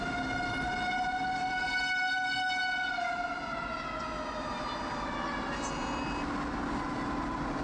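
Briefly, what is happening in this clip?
A siren wailing over the noise of the car driving.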